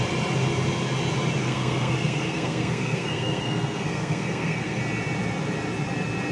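Steady cabin drone of an MD-80 airliner on the ground, heard from inside the passenger cabin: its rear-mounted Pratt & Whitney JT8D jet engines give a low hum with a thin, steady high whine over it.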